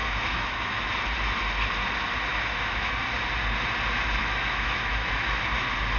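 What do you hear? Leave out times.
Steady road and wind noise from a vehicle driving along a paved highway at speed, with a constant low rumble.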